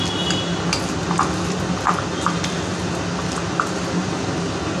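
A metal spoon mashing and stirring a soft potato-and-paneer filling in a glass bowl, giving a handful of light, scattered clinks and taps against the glass.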